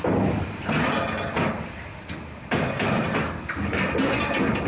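Steel pickup bedside panel being handled and lifted off the bed, giving several separate sheet-metal clunks and knocks, each with a brief ring.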